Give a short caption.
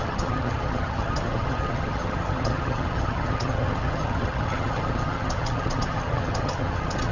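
Irregular faint clicks of a computer mouse and keyboard in use, over a steady low electrical hum.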